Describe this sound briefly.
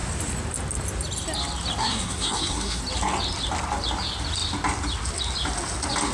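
Outdoor ambience.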